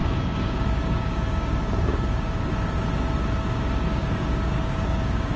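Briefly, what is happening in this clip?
Tour helicopter in flight heard from inside the cabin: a steady, loud drone of engine and rotor with a thin high whine running through it.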